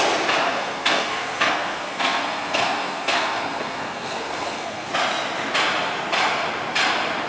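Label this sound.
hammer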